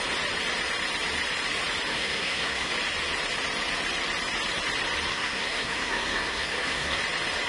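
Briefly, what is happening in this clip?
Band sawmill blade cutting lengthwise through a large teak log, running steadily with a constant high whine over the noise of the cut.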